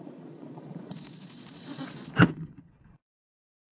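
Gundog whistle blown in one long, steady, high-pitched blast of about a second. It is followed by a single sharp crack, after which the sound cuts out.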